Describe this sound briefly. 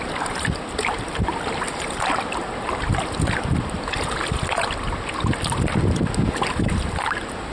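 Small water splashes and drips around a kayak being paddled, scattered and irregular.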